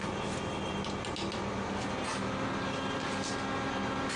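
Scattered light clicks and taps of handling at a repair bench over a steady low electrical hum. The most distinct click comes about halfway through.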